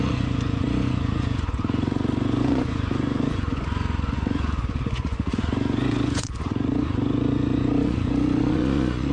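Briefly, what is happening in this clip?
Honda CRF250F's single-cylinder four-stroke engine working along a tight dirt trail, its revs rising and falling as the throttle opens and closes.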